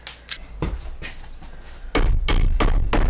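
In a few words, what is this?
hammer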